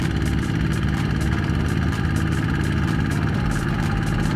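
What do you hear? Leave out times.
Two-wheel walking tractor's single-cylinder diesel engine chugging steadily under load as it drags a trailer of rice sacks through sticky mud.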